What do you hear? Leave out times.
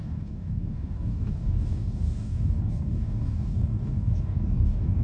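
A car driving, with a steady low rumble of road and engine noise.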